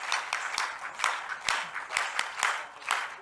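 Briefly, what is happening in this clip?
Audience applauding.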